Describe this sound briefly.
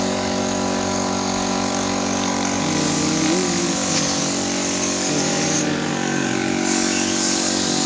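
Air compressor running steadily under the hiss of a gravity-feed paint spray gun spraying finish onto a wooden chair; the hiss comes and goes several times as the gun is triggered.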